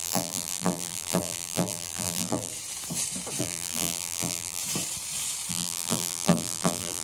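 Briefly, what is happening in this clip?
Chicken pieces sizzling in a hinged wire grill basket held over a wood-burning stove top, a steady hiss of fat and juices cooking.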